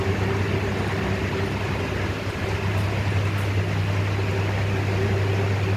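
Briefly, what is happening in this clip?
Steady low hum with a faint hiss.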